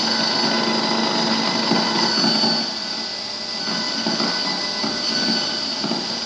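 Electrical interference picked up through a homemade coil-and-capacitor pickup and played through a speaker, with its capacitors short-circuited: a rushing hiss with several steady whining tones and a low hum. It drops somewhat in level about two and a half seconds in, as the board is moved.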